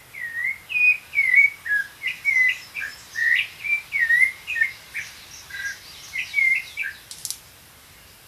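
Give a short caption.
A sabiá thrush singing: three bouts of quick whistled notes, each note a short slurred rise and fall.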